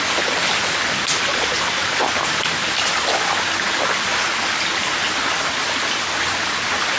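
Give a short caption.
Creek water running with a steady rush.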